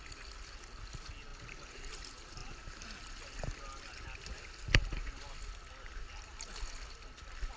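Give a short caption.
Pool water lapping and splashing against the gutter right beside the microphone, with swimmers splashing in the lanes.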